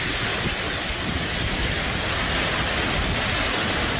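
Strong storm wind blowing steadily, with a few brief low buffeting gusts.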